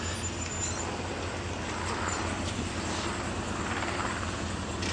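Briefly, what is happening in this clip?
Chevrolet Silverado 3500 HD utility truck idling, a steady low engine hum.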